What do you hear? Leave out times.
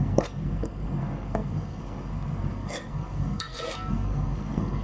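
Metal spoon stirring salted shrimp fry and egg in a pot, scraping and clinking against the pot's sides.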